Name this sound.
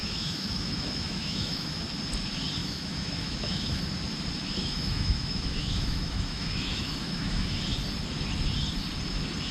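bird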